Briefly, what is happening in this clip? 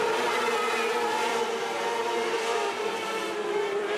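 A pack of modlite dirt-track race cars racing on the oval, several engines at once.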